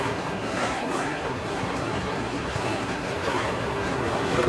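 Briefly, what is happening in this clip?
Freight train tank cars rolling past: a steady rumble of steel wheels on rail, with irregular clicks as wheels cross rail joints.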